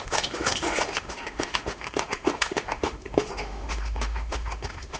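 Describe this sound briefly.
Close-miked eating sounds of a person eating fish in chili sauce: wet chewing, lip smacks and slurps in a string of short irregular clicks and bursts.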